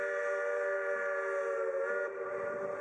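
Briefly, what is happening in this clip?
Steam whistle of the paddle steamer Kurort Rathen blowing one long blast, several notes sounding together as a chord.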